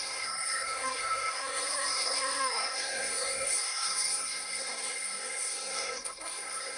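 Handheld rotary tool running at high speed, grinding into the plastic housing of a Ryobi 18V cordless tool. It gives a steady high whine that rises just after the start, then sags and recovers several times in the last couple of seconds as the bit bites into the plastic.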